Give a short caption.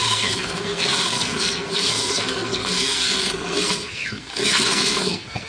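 Hand milking of a Nili-Ravi buffalo.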